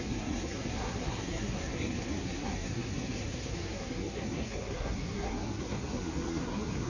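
Steady rush of wind on the microphone mixed with the wash of breaking surf, with faint voices of people in the background.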